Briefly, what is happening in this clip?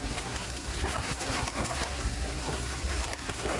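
Many netted fish thrashing and splashing in shallow water, a dense crackle of splashes, with wind rumbling on the microphone.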